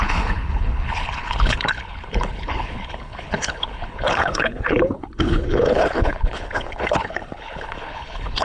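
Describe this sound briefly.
Sea water sloshing and splashing around an action camera held at the surface, with irregular sharp splashes and gurgles as waves wash over it and it dips in and out of the water.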